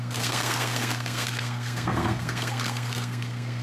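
Crumpled paper packing rustling and crinkling as hands dig through a shipping box, over a steady low hum.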